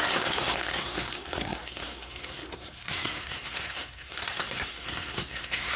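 Bubble wrap crinkling and crackling as a hand pushes paper filler sheets in among it inside a cardboard shipping box. It is loudest for about the first second, then goes on in softer, patchier crackles.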